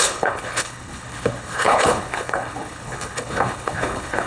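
Kitchen knife cutting a peeled carrot into strips on a plastic cutting board: irregular sharp knocks of the blade reaching the board, loudest near the start and about two seconds in, with fainter taps after.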